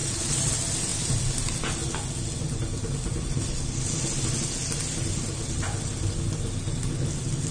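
Banana-oat pancake batter sizzling as it is spooned into hot ghee in a flat pan, the sizzle starting suddenly as the batter hits the fat and then running on steadily.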